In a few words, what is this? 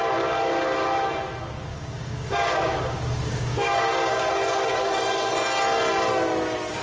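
train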